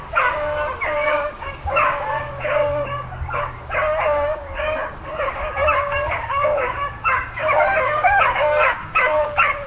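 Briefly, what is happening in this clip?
A pack of beagles baying in chorus, many short overlapping bays and yelps one after another without a break: the dogs are in full cry running a cottontail's scent trail.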